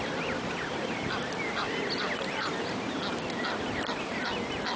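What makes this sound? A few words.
goose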